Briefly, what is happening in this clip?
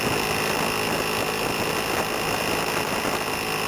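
Vespa scooter engine running steadily at a constant cruising speed, under a rush of wind and road noise from riding.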